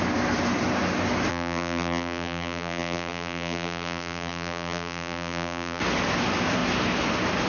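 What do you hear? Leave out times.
Ship's engine-room machinery running: the loud, steady, dense noise of large marine diesel engines, with a low hum underneath.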